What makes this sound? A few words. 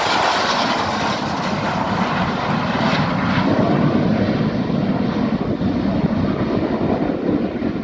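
jet aircraft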